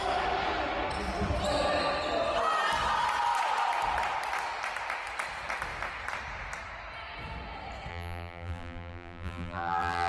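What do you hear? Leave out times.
Basketball game in an echoing sports hall: the ball bounces and shoes knock on the wooden court, under voices calling and shouting.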